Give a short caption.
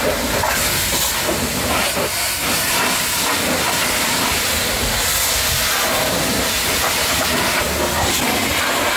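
High-pressure washer jet spraying against the steel frame, mudflaps and tyres of a semi-trailer: a steady, loud hiss and spatter of water that flickers slightly as the jet sweeps across the surfaces.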